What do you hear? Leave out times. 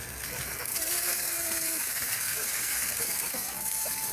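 Ice water from a plastic tub splashing down over a seated man and onto the grass, with two long held vocal cries over the splashing.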